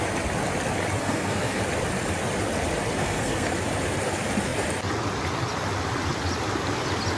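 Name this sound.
stream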